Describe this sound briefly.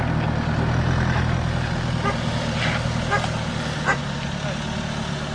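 Chevrolet Colorado ZR2 pickup driving a rocky dirt trail, its engine running with a steady low hum.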